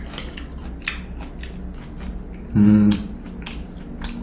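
Metal spoon and chopsticks clicking against bowls and plates while eating: a series of sharp clicks. About three seconds in comes a short hum of the voice, the loudest sound.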